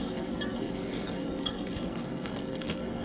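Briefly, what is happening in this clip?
Shredded rotisserie chicken being piled by hand onto a leafy salad in a bowl: soft handling noises and scattered small clicks.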